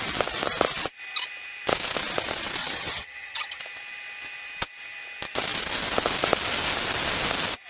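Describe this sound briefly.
Wire-feed (MIG-type) welder laying short welds on steel L-channel.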